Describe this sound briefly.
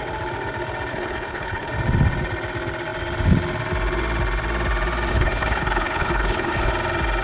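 Cowells 90ME lathe running under a 150 W DC motor and belt drive.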